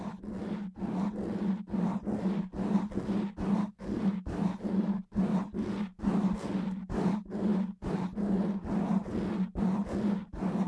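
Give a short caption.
Fast, rough scratching of natural fingernails on a foam microphone windscreen, heard right at the mic as a dense, growling rasp.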